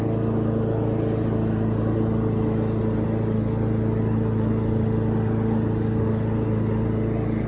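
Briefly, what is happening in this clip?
Lawn mower engine running steadily under load while mowing, its drone holding an even pitch.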